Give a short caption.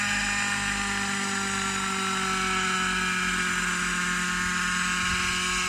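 Hirobo Eagle radio-controlled helicopter's small glow-fuel engine and rotor running steadily in a low hover, a high-pitched whine whose pitch shifts slightly a few times as the throttle changes.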